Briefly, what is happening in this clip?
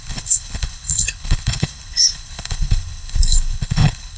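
Computer mouse clicking several times at irregular intervals, single clicks and a quick double click.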